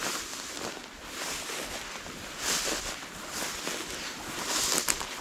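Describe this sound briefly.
Footsteps through tall dry grass.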